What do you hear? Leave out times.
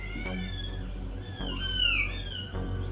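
A kitten meowing over and over.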